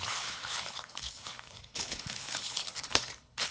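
Thin clear plastic bag crinkling and rustling in irregular handfuls as it is handled, with a few light clicks.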